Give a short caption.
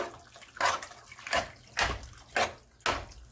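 A spoon stirring a thick, chunky mix of ground beef, tomatoes and cheese cubes in a metal pot.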